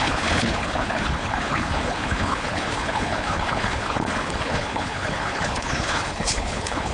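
Steady running of a forest stream, with a few light clinks and knocks as the lid of a clay cooking pot is lifted off and handled, the sharpest about halfway through and a short ringing clink near the end.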